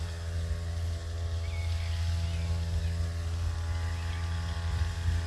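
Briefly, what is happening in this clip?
Small engine-driven pesticide spray pump running steadily at a constant speed, with a low, even hum.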